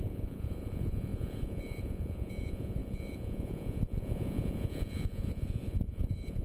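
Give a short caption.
Steady wind rush over the microphone of a paraglider in flight.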